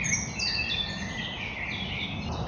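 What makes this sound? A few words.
birds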